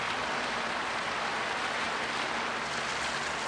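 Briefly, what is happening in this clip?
Steady hiss of running, splashing water.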